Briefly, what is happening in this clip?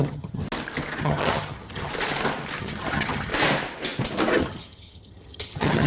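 Coils of black corrugated plastic wire loom rustling, scraping and clattering as they are dragged up out of a cardboard box.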